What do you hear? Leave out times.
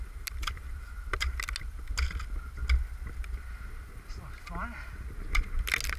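Ice axes striking and scraping soft wet ice: scattered sharp hits.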